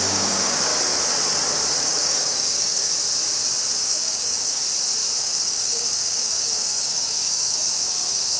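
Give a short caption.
Steady high-pitched drone of cicadas singing.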